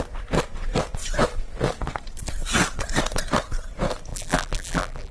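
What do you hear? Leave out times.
Close-miked biting and chewing of a packed ball of shaved ice soaked in passion fruit pulp.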